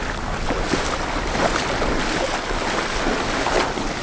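Splashing in shallow floodwater: a run of short, irregular splashes over a steady noisy background.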